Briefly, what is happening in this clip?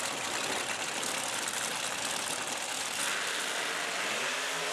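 Two Top Dragster race engines running loudly at the starting line.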